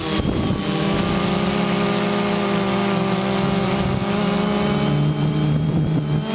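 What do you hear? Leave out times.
DJI Phantom 2 quadcopter's four motors and propellers humming steadily, heard close up through the GoPro mounted on the drone, the pitch drifting slightly as it flies.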